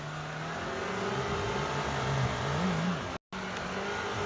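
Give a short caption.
Off-road 4x4 SUV engines revving hard under load while driving through deep snow.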